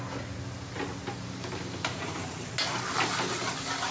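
Metal spoon clinking and scraping on a plate and in a frying pan, a few sharp clinks with the loudest near three seconds in, then curry sizzling and being stirred in the pan, over a steady low hum.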